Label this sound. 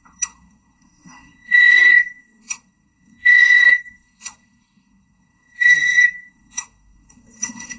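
microwave oven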